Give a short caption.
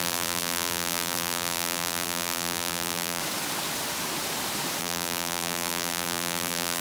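Waterfall pouring over rocks: a steady rushing of falling water.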